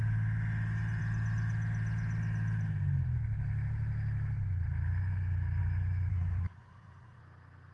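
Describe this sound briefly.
AVGP Cougar armoured vehicle's Detroit Diesel 6V53T engine running.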